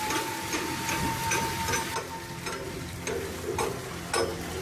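Persian-wheel well running: its chain of metal buckets tips water into a trough with a steady splashing rush, while the wheel's mechanism clicks and knocks irregularly, with two sharper knocks about four and a half seconds in. A thin steady whine stops about two seconds in.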